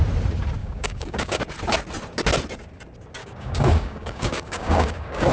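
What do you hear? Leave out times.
Irregular knocks and clatter of objects being handled.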